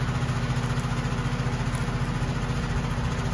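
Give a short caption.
A steady mechanical hum, a motor running continuously at constant speed with a low tone.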